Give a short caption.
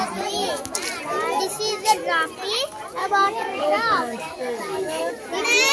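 Young children's voices chattering all around at once, a steady hubbub of overlapping kids' talk and calls.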